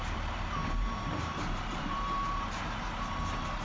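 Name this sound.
truck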